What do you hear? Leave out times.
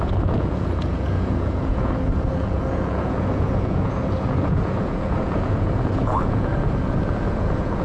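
Off-road Segway rolling steadily over paving.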